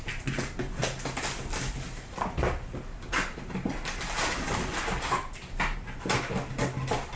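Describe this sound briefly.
Hockey card boxes, packs and cards being handled: scattered light clicks and taps of cardboard and cards.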